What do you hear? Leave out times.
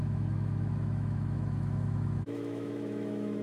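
Riding lawn mower's engine running steadily as the mower drives across the lawn.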